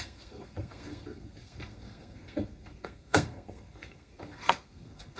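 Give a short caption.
Scattered faint clicks and knocks of hand work on a router table, as the cutter height of the router mounted beneath it is adjusted; the router is not running.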